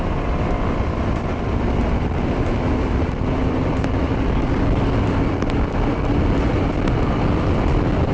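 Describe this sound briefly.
Single-cylinder KTM Duke motorcycle ridden at speed under heavy wind noise on the microphone.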